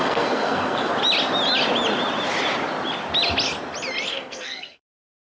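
Small birds chirping, with a short trill and then a quick run of looping notes, over a steady outdoor background hiss. The sound cuts off abruptly about four and a half seconds in.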